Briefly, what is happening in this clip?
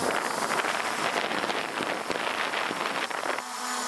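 MJX Bugs 3 quadcopter's brushless motors and propellers buzzing steadily in flight, heard from just beneath the rotors.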